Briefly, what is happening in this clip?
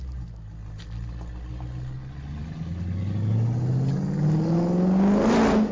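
A car engine accelerating hard.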